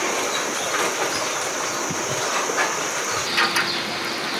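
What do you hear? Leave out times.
Christmas Island red crabs scuttling over gravel and dry leaf litter, a scatter of small clicks and rustles, over a steady high-pitched drone of forest insects.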